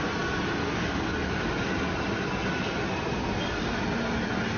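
Running noise inside a Busan Transportation Corporation 1000-series subway car with Toshiba permanent-magnet synchronous motor (PMSM) drive: a steady rumble of wheels on rail, heaviest in the low end, with a faint steady whine on top.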